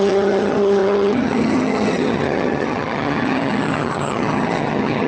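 Racing car engines running at high revs as cars pass on the circuit, a strong steady engine note that changes abruptly about a second in.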